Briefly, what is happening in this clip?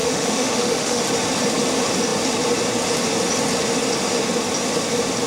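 The gearing and drive belt of an 18th-century water-powered corn mill running, with a steady rumble and hum.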